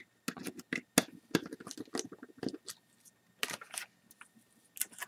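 A string of irregular small clicks and light taps: a magnetic-tipped precision screwdriver working tiny screws out of a plastic webcam housing, and the little screws being handled and set down.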